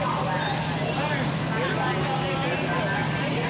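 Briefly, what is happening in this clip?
Indistinct chatter of several voices over a steady low hum.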